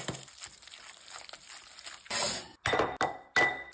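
Ingredients dropping into a clear glass mixing bowl: a run of small ticks, a short rustling rush about two seconds in, then two sharp clinks on the glass near the end, each leaving a brief ring.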